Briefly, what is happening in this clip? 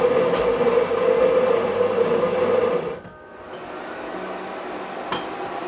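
Saeco fully automatic espresso machine running through a brew cycle.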